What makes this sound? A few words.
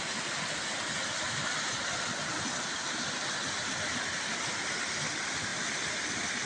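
waterfall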